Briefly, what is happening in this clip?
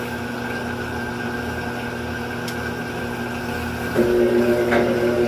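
Electrolux top-loading washing machine spinning a pair of sneakers: a steady low hum.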